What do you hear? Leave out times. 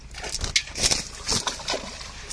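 Freshly netted fish flapping and thrashing on wet grass and in a cast net.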